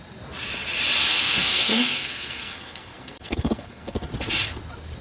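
Fabric being handled and cut with dressmaking scissors: a loud hissing rustle of cloth lasting under two seconds, then clusters of crisp snips and clicks as the scissor blades work through the folded fabric.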